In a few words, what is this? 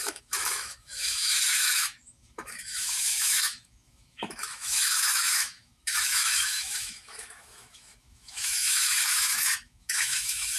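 concrete trowel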